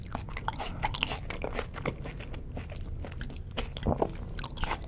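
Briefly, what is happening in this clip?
Close-miked chewing of soy-sauce-marinated salmon sashimi.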